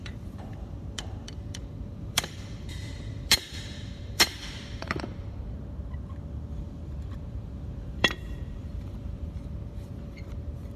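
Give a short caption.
A claw hammer strikes a rusty steel C-clamp's screw and frame.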